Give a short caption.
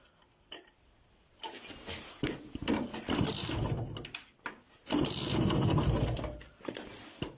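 Jawa ČZ 150 single-cylinder two-stroke engine, fitted with a transparent cylinder head, running in fits.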